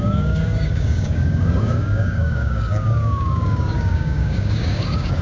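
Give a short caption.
A siren wailing, its pitch rising and holding several times.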